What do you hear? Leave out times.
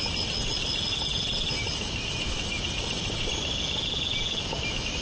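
Night insects trilling in a steady, evenly repeating pattern.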